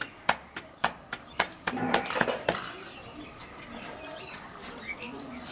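Paratha dough being slapped and patted flat between the palms, a quick even run of about three or four pats a second that stops about two and a half seconds in. Birds chirp in the quieter stretch after.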